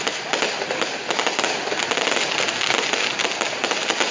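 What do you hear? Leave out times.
Fireworks display: aerial shells bursting in a rapid, unbroken run of pops and bangs.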